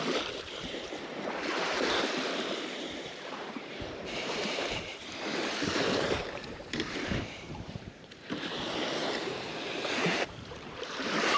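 Wind buffeting the microphone in uneven gusts over small waves washing onto a sandy beach.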